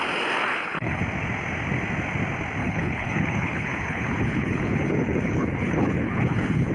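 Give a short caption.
Sea surf washing and breaking in the shallows, a steady rush.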